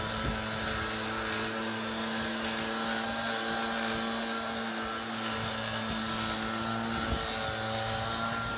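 Backpack leaf blower's small engine running at a steady speed, with the rush of air from the blower tube.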